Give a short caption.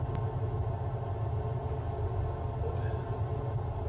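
Steady low hum and rumble of a small motor running.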